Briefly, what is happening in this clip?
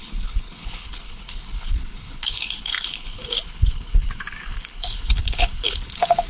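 Eggs being cracked against a stone and emptied into a metal pan.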